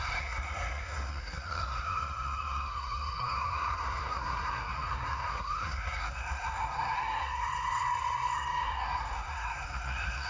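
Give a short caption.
Fire engine's siren wailing while under way.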